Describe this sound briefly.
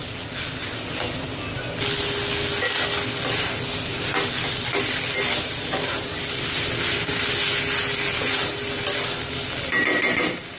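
Boiled chickpeas frying with garlic and dried red chillies in a karahi: a steady sizzle under the scrape and tap of a spatula stirring against the pan.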